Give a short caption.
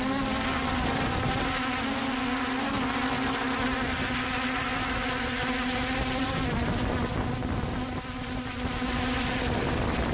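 Holy Stone HS700 quadcopter's brushless motors and propellers buzzing steadily in flight, heard from just below.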